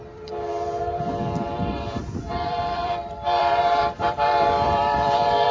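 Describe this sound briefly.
Multi-tone locomotive horn of an approaching train sounding a series of blasts, several long and one or two short, with a brief loud burst of noise a little after the horn stops. Fainter train rumble follows.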